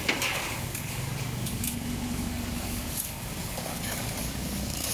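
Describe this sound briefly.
Motorcycle engine idling close by, a steady low rumble in street traffic.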